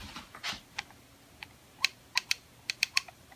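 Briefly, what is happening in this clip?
Apple Mighty Mouse clicking as its scroll ball is rolled and its button pressed: sharp little clicks in short runs.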